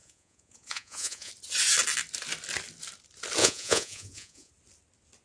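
Plastic shrink-wrap being torn open and crinkled off a comic book, with the longest rip about one and a half seconds in and a few short crackles of plastic around it.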